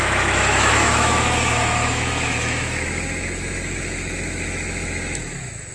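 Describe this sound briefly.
Kubota L3800 tractor's three-cylinder diesel engine: a few clicks.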